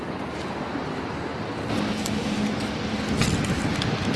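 Seaside outdoor ambience: a steady rush of wind and surf. About two seconds in, a steady low hum joins it, with a few faint clicks.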